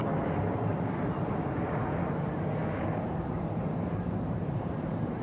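Steady low outdoor rumble of distant engines and traffic, with a small bird giving about four short, high chirps spaced a second or two apart.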